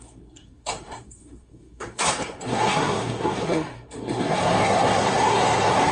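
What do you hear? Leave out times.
Serger (overlocker) stitching a sleeve seam.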